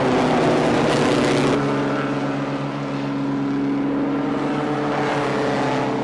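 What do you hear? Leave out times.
Pre-war sports racing cars, including a 1936 Lagonda LG45, running at racing speed with engines revving, the pitch rising and falling as they accelerate past.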